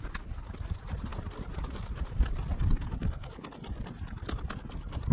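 Horse walking, its hoofbeats heard close from the saddle over a low rumble of movement. A brief, louder sound comes near the end.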